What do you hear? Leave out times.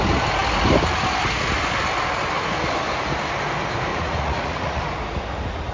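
City bus pulling away and passing close by.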